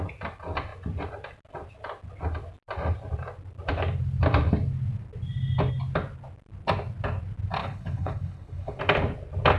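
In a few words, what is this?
printer parts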